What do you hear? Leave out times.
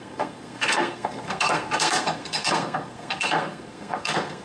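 Wooden tumbling-clown ladder toy: a painted wooden figure flipping down the rungs of a wooden ladder, clacking against each rung in a run of about ten irregular wooden clicks.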